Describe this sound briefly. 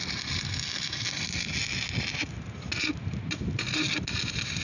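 Stick (SMAW) arc welding on a pipe joint: the electrode arc crackles and hisses steadily.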